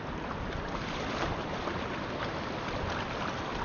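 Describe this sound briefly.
Sea swell washing and breaking on rocks at the foot of cliffs and lapping around a sea kayak, with a few short splashes and wind on the microphone.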